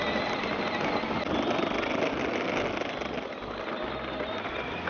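Children's battery-powered ride-on toy tractors driving over grass: a steady whine from their electric motors and gears over a dense, steady rushing noise.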